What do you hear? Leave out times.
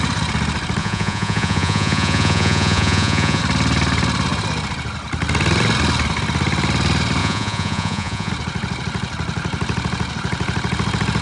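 Vintage Triumph single-cylinder motorcycle engine idling on a stand, its idle speed shifting as the carburettor is adjusted with a screwdriver.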